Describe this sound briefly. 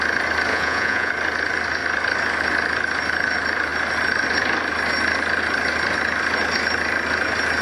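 Truck-mounted borewell drilling rig running steadily as it drills, a loud unchanging machine noise from its engine and the compressed air blowing dust out of the borehole.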